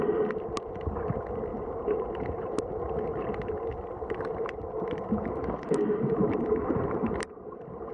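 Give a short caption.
Muffled underwater noise picked up by a camera held beneath the surface over a reef.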